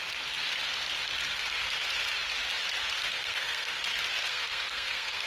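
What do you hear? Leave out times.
HO-scale model passenger coaches rolling along layout track: a steady fine rattle of small metal wheels on the rails.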